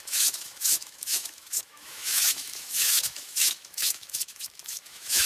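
Fallen autumn leaves being swept off a cup-marked sacrificial stone in repeated swishes, about two a second. The loudest swipe, near the end, comes with a dull thump.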